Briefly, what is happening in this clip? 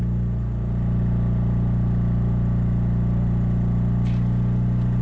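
Small engine-driven generator running at a steady speed with an unchanging hum, powering the boat's LED flood lights.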